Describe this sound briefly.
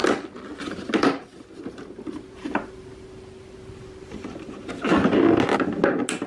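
A cardboard advent-calendar door pried open and a small glass jar pulled out of its compartment: scattered clicks, scrapes and light knocks of cardboard and glass, with a faint steady hum underneath.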